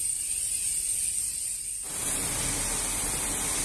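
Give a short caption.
High-pressure washer jet spraying water onto a truck cab: a steady hiss.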